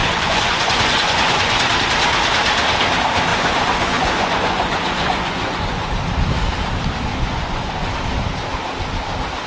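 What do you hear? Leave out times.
The Great Laxey Wheel, a 72-foot working water wheel, turning: a steady rush of water spilling through its buckets.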